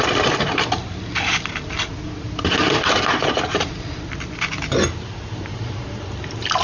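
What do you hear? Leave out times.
Kitchen handling sounds: a foil packet rustling and crinkling, with small clinks and clatters, in a few short bursts.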